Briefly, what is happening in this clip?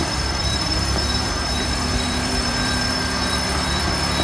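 Insects trilling steadily.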